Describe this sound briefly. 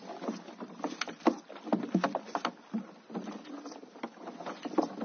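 Water sloshing and slapping against a small boat's hull, with irregular knocks and rustling as a floating gillnet and its floats are fed out over the gunwale by hand.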